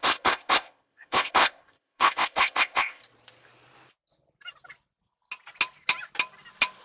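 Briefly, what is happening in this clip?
Pneumatic impact wrench hammering on a truck's wheel-hub axle nut in three short bursts of rapid metal blows.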